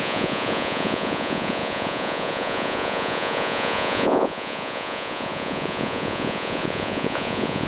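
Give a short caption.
Baltic Sea surf breaking and washing up a sandy beach, with wind buffeting the microphone.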